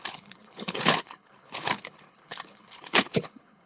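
Clear plastic packaging crinkling as it is handled and pulled at to get it open, in short bursts about once a second.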